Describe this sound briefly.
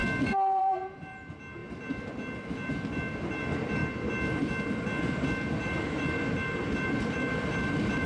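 Melbourne suburban electric trains running past one after another: wheel-on-rail rumble with a steady high whine.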